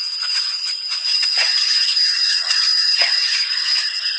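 Steady high-pitched buzzing of forest insects, with a few light splashes of water as hands work in a shallow pool; the sound gets louder about one and a half seconds in.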